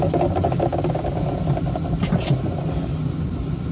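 Plastic Ikea dish-soap bottle being screwed up into its dispenser head, the plastic threads rasping for about three seconds, with a couple of sharp clicks near the end of the turning. A steady low hum runs underneath.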